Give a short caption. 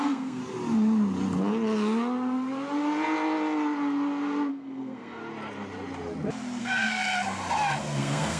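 Historic rear-wheel-drive rally cars driven hard on a tarmac stage. Their engines rev up and drop back with throttle and gear changes, and tyres squeal through the bends.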